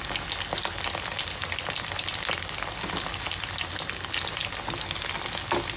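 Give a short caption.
Batter-coated prawns deep-frying in hot oil in a small aluminium kadai on a low flame: a steady sizzle full of small crackles and pops.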